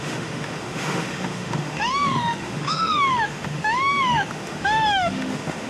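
Eight-day-old kitten mewing: four high, thin calls about a second apart, each rising and then falling in pitch.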